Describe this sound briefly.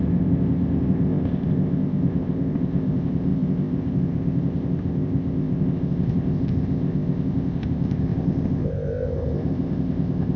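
Jet airliner on its takeoff roll and lift-off, heard from inside the cabin: the engines at takeoff thrust make a loud, steady, deep rush.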